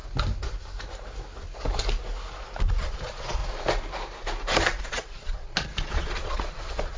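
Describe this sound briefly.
Cardboard air-rifle box being cut and opened by hand: repeated scrapes, tearing and knocks of the box and knife against the tabletop, with a low handling rumble.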